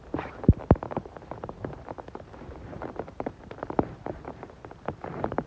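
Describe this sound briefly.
Rustling and crackling of moss, grass and twigs as a gloved hand picks small mushrooms from the forest floor, with many irregular clicks and snaps.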